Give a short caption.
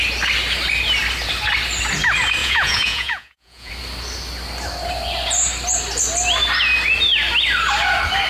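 Chorus of rainforest birds calling: many quick falling chirps.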